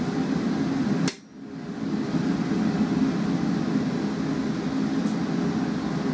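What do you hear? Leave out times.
A blacksmith's hammer striking hot steel on an anvil, about ten scattered single blows and clinks, a few of them heavy, including blows on a hand punch held on the hook to punch its hanging hole.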